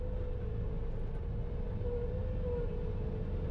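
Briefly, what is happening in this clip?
Skid steer engine running steadily while pushing a snowplow blade, heard from inside the cab, with a steady whine over the low rumble.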